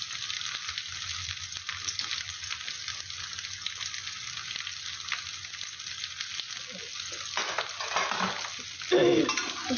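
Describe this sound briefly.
Tempeh pieces sizzling steadily as they stir-fry in oil in a wok.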